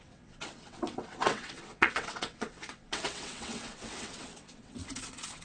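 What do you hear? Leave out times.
Foil wrappers of Panini Select basketball card packs being torn open and crinkled by hand, in repeated bursts of crackly rustling and tearing.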